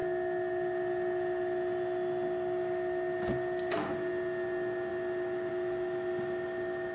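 Drill press motor and three-spindle tapping head running with a steady hum as three taps cut threads. About three and a half seconds in there is a click as the self-reversing motor switches direction at the set depth to back the taps out. Another click comes near the end.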